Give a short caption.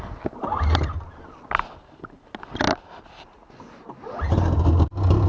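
Arctic Cat snowmobile engine being started: it catches in two short bursts.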